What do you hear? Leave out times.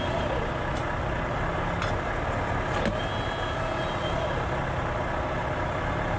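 Heavy truck hauling a wind-turbine blade on an extended trailer, its engine running steadily as it creeps slowly around a corner.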